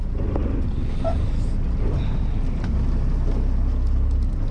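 Fishing boat under way: its engine running with a steady low rumble and wind buffeting the microphone.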